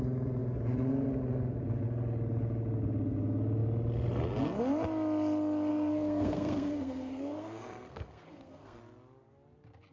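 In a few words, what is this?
car engine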